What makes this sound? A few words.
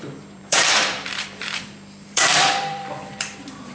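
pistol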